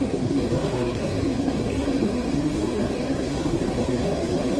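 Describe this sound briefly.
Freight train's tank cars, hoppers and gondolas rolling past close by: a steady rumble of steel wheels on rail, swelling and easing as the cars go by.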